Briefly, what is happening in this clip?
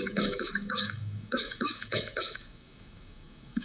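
Computer mouse clicking: a run of quick, faint clicks.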